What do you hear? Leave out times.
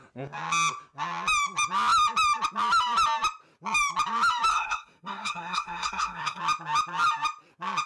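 RedBone short-reed goose call blown in fast runs of scratchy, growling goose notes, in several bursts with short breaks. This is the scratch: blown with lots of voice and little air, which makes it more dramatic.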